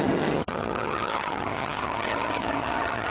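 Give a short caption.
Loud jet noise from a Dassault Rafale fighter's engines flying a display.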